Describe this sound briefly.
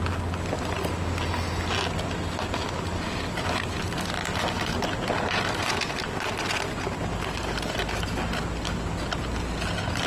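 Irregular bursts of small clicks and taps: baby tortoises biting and scraping at a plastic toy car with their beaks, with light rustling on cardboard.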